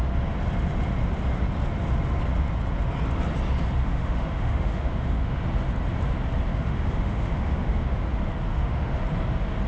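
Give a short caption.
Volvo FM4 truck on the move: a steady low engine and road rumble with a faint, even whine above it.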